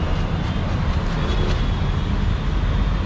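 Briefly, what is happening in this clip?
A steady low rumble of street background noise.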